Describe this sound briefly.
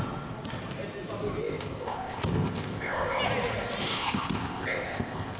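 Floorball game in a sports hall: young players calling out to each other over knocks of sticks and ball on the court.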